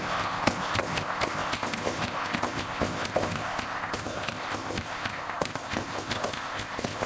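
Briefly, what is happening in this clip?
A 100-shot firework cake firing rapid shots, each a red mine tail breaking into a silver crossette.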